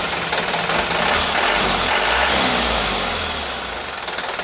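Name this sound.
diesel engine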